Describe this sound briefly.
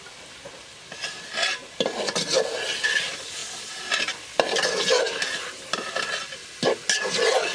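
A spoon scraping and stirring raw chicken pieces through spice pastes and turmeric powder in a sizzling cooking pot, in a run of irregular strokes with clicks against the pot, while the masala fries.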